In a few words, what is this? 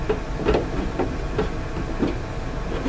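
plastic parts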